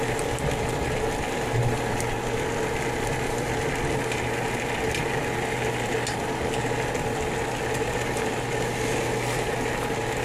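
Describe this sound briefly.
A pot of water boiling with bean sprouts blanching in it, over the steady hum of an induction cooktop on high heat, with a few faint clicks.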